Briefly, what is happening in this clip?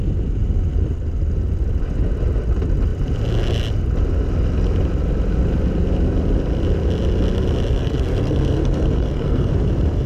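Open three-wheeled cyclecar on the move: its engine running under steady wind buffeting on the microphone.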